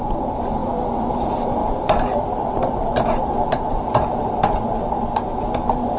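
Metal utensil clinking and scraping against a white ceramic bowl while picking up chicken, about eight sharp clinks at irregular intervals. A steady low background hum runs underneath.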